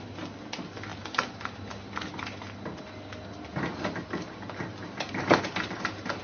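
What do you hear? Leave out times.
Silicone spatula stirring a thick, thickening milk-powder mawa mixture in a non-stick pan.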